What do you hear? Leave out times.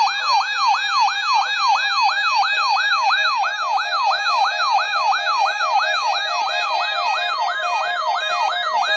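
Weather radio receivers set off by a required weekly test.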